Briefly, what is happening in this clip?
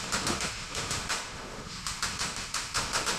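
Airsoft gunfire.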